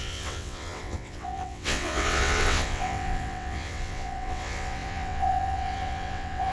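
3.0-litre Duramax inline-six turbodiesel of a GMC Sierra AT4 pickup starting: a short crank catches about two seconds in, then settles into a steady idle. A steady high tone sounds over the idle from about three seconds in.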